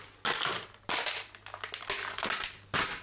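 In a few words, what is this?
plastic egg tray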